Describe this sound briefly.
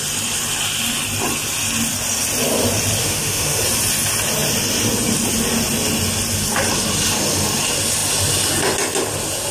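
Onions, tomatoes and green chillies sizzling in oil in a non-stick frying pan, with a metal spoon clicking and scraping against the pan.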